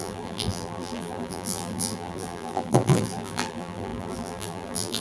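Eating sounds: chewing and scattered light clicks of a plastic spoon against plastic plates, with one louder short sound about three seconds in.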